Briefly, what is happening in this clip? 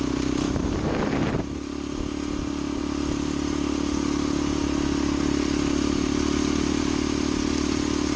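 Suzuki DR-Z400 single-cylinder four-stroke engine running steadily under way, heard from on the bike, with its note dipping briefly a few times as the throttle eases.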